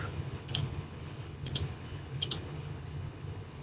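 Three computer mouse clicks about a second apart, each a quick press and release, over a faint low hum.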